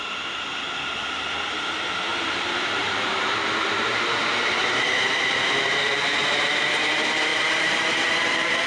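ScotRail Class 380 electric multiple-unit train running along the platform, a steady whine of several high tones over rolling noise, growing gradually louder as it comes past.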